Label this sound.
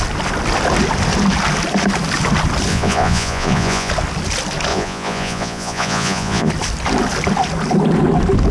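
wind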